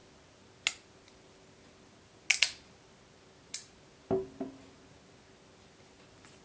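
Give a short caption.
Handling of a DJI Action 2 camera and its small plastic and metal accessories: scattered clicks, taps and light scrapes as the camera is fitted onto a small tripod grip.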